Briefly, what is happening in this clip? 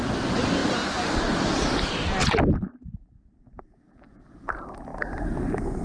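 Rushing white water pouring over a river weir, heavy with wind and water noise on the camera's microphone. The sound drops away abruptly a few times and comes straight back.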